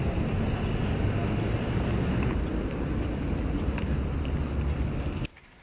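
Wind buffeting the camera microphone: a steady low rumble that cuts off abruptly about five seconds in, leaving near silence.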